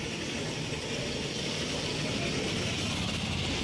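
A motor vehicle engine running steadily, growing louder for about a second around two and a half seconds in.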